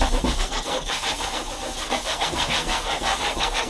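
A paper towel dampened with denatured alcohol rubbed hard over a textured RV wall panel, in rapid, even back-and-forth strokes, several a second, to clean the surface for adhesive tape.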